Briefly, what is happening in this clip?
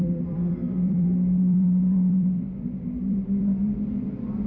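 Engine noise on an airport ramp.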